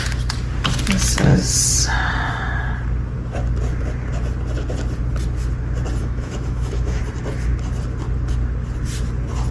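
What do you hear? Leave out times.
Paper banknotes rustling and crackling as they are handled and flipped through by hand, with fainter pen scratches on paper in the quieter middle stretch.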